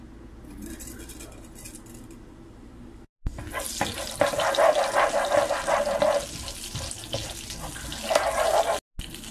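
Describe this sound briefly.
Cumin seeds and dried red chillies sizzling and crackling in hot oil in a frying pan as a spatula stirs them: the tarka for masoor dal frying.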